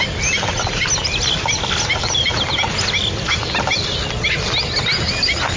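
Birds chirping: a rapid series of short high chirps, several a second, with a few faint clicks.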